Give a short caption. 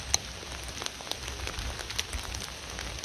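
Light rain falling in a broadleaf forest: a faint, steady hiss with many separate drops ticking close by.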